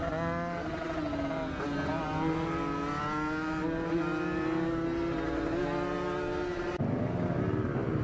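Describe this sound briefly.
Two-stroke motorcycle engine through an aftermarket Aitech racing exhaust, ridden hard with its note rising and falling as the throttle is worked.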